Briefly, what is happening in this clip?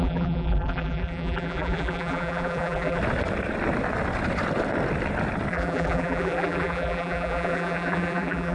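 Felt Decree 3 full-suspension mountain bike riding fast downhill on a dirt and gravel trail: tyres crunching and the bike rattling, with wind rushing across the microphone. Occasional knocks come as it hits bumps.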